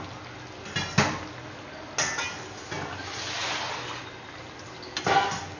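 Malpua frying in hot oil in a kadhai, a steady sizzle, with a spatula knocking and scraping against the pan four times as the pancake is pressed and turned.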